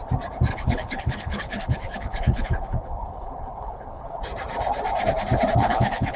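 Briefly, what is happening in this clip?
A sanding block rubbing rapidly back and forth over the tip of a wooden dowel, taking the sharpness off and lengthening the point of a homemade tapestry needle.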